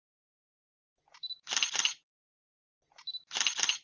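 A camera shutter firing twice, about a second in and again near the end. Each time a short high beep comes first, then a quick run of sharp clicks.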